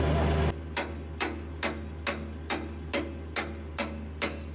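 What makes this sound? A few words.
excavator engine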